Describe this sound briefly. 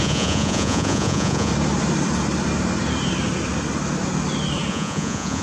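Road traffic noise.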